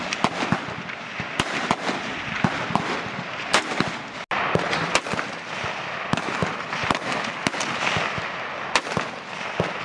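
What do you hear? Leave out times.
Gunfire from 5.56 mm M4 carbines on a rifle qualification line.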